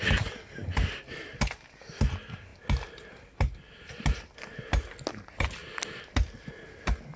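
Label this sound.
axe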